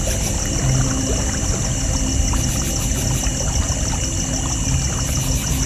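Creek water trickling steadily under a shrill, continuous chorus of night insects, with a short run of quick high chirps every couple of seconds.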